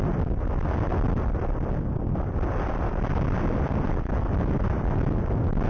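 Wind blasting the microphone of a camera on a moving bicycle: a loud, steady low rumble with no let-up.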